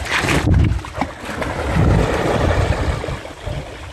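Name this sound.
lake water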